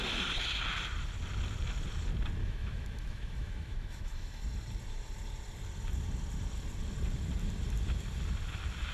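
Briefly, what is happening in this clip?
Wind buffeting the rider's camera microphone on a moving motorcycle: a heavy, steady rumble with a hiss over it. The motorcycle's engine and tyre noise run underneath.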